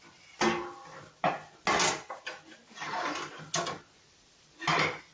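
Kitchenware being handled: a cooking pot and a plastic basin knocked and set down, giving about half a dozen sharp, irregular knocks and clatters.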